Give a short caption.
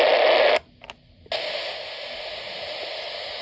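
Static hiss from a Solar Crank CR1009 emergency radio's speaker while it is tuned between stations.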